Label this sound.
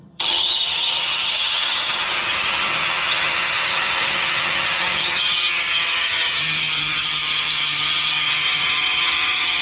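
angle grinder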